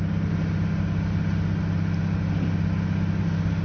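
A steady low hum with no other sound over it.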